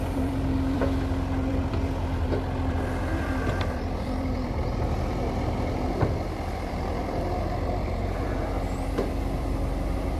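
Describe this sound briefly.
Komatsu PC100 hydraulic excavator's diesel engine running steadily under digging load, with a pitched whine that comes and goes. A few sharp knocks from the bucket and arm are scattered through it.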